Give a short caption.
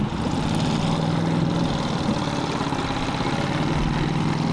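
Small Honda four-stroke outboard motor running at idle.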